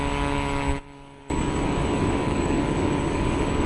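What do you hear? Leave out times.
Aircraft engine heard on board.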